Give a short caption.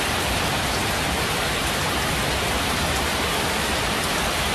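Steady rain falling, an even continuous hiss.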